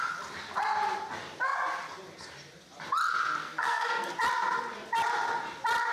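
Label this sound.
dog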